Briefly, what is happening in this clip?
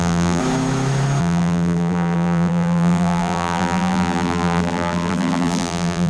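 Turbocharged Honda Civic VTi's 1.6 VTEC four-cylinder engine revving up under full throttle.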